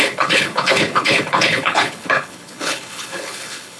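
Twca cam crook knife slicing thin shavings from green cherry wood: a quick run of short scraping strokes, about four a second, ending in a sharp click a little over two seconds in, then only faint rustling as shavings are cleared from the hollow.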